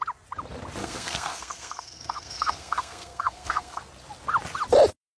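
Short chirping animal calls repeated every third to half second, with a thin high steady trill about one and a half seconds in. A loud burst near the end, then the sound cuts off suddenly.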